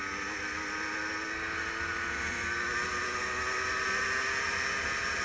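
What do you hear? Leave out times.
Yamaha Blaster 200's two-stroke single-cylinder engine running under way.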